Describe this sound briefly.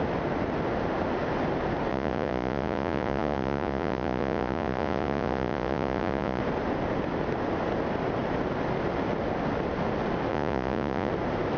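Steady rush of airflow over the onboard camera of a Skyshadow S800 FPV flying wing in flight, mixed with the drone of its electric pusher motor and propeller. It stays even throughout.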